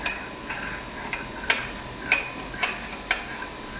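A metal teaspoon clinks against the inside of a ceramic mug as it stirs milky tea, about two light clinks a second.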